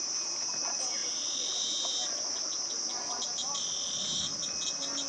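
Cicadas singing in chorus: a steady, high, shrill drone, with a second, lower cicada joining about a second in. The second cicada alternates between a continuous buzz and rapid pulses of about five a second.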